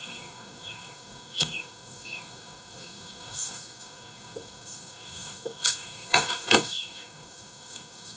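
A tobacco pipe being relit with a metal flip-top lighter: a sharp click early on, faint puffing, then three sharp metallic clicks in quick succession near the end as the lighter is handled and closed.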